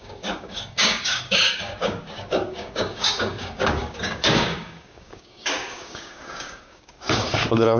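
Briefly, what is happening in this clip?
Sheet-metal roofing panel being folded and evened up by hand with hand seamers: irregular clanks and sharp taps of the tool on the metal, with scraping and rustling of the sheet between them.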